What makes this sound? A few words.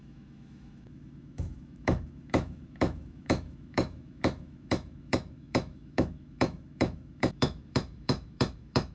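hammer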